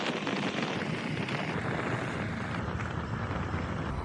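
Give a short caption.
Steady rush of wind on the microphone and engine and road noise from a moving vehicle on a road.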